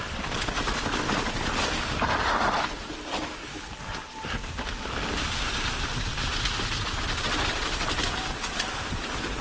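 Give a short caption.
Mountain bike descending a wet, muddy trail: tyres squelching and spraying through slop and the bike rattling, under steady wind buffeting on the microphone.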